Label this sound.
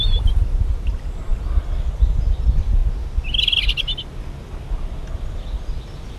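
bird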